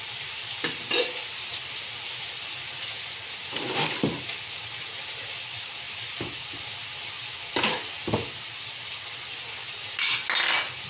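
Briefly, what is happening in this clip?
Kitchen work over a faint, steady sizzle from a frying pan on a gas burner.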